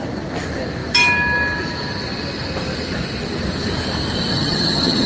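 Rail vehicle running with a steady low rumble. A single bell ring comes about a second in and fades within a second, then a high steady wheel squeal grows louder toward the end.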